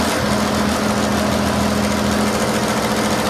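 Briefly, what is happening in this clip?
Engine idling steadily.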